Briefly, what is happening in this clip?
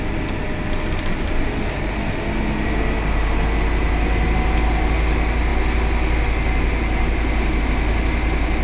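Scania K280 city bus heard from inside the passenger cabin while under way: a steady low engine and drivetrain rumble with road noise. A faint whine drifts gently up and down in pitch as the bus speeds up and slows, with a couple of brief rattles or knocks along the way.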